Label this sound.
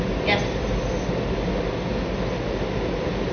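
vocalization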